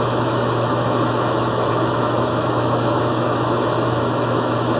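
Steady low hum and hiss of room tone.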